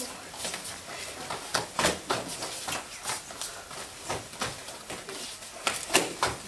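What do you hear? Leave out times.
Kicks and punches landing on padded sparring chest protectors.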